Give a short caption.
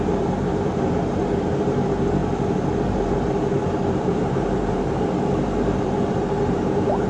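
Steady whirring hum with hiss.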